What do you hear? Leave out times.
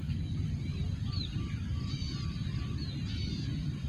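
Birds chirping now and then with short, high calls over a steady low outdoor rumble.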